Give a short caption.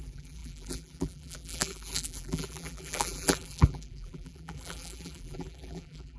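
Plastic shrink wrap crinkling and tearing as it is pulled off a cardboard trading-card box.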